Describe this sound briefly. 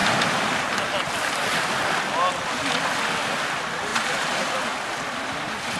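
Choppy water washing against a muddy shore, with gusting wind buffeting the microphone. Faint voices can be heard.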